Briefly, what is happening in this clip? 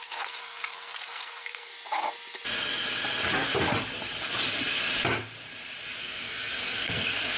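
Kitchen faucet running steadily into a sink, with scattered knocks and clatter.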